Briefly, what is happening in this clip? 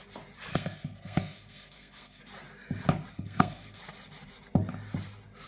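A long knife sawing back and forth through a baked sponge cake to slice it into layers, making irregular rasping strokes of the blade through the crumb.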